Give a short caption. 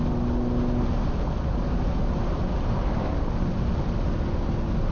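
Audi TT RS's turbocharged five-cylinder engine heard from inside the cabin at expressway cruise, over steady tyre and road noise.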